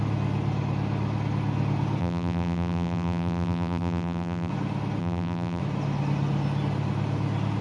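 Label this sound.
boat engine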